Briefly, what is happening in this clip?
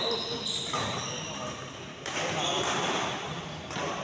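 Badminton rally: repeated sharp racket strikes on the shuttlecock, with short high squeaks of court shoes on the mat between them.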